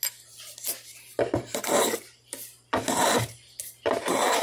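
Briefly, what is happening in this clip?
Short scraping strokes of a hand woodworking tool on small wooden strips, about seven at uneven spacing, with a couple of sharp clicks early on as pieces are handled.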